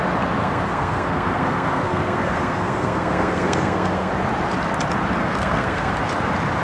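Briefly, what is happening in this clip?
Steady outdoor background noise, an even rumble and hiss at constant level, with a few faint clicks.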